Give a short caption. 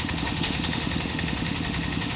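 Yanmar SV08 mini excavator's diesel engine running steadily under hydraulic load while it digs, with a few sharp metallic clanks from the bucket.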